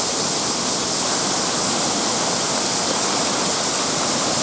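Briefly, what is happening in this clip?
Typhoon waves breaking against a concrete breakwater and rocks, with surf pouring back off them: a steady, unbroken rush of heavy surf with no separate crashes standing out.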